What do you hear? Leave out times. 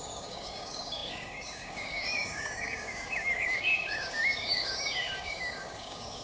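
Several songbirds singing at once, overlapping chirps, whistles and trills, over a steady background noise.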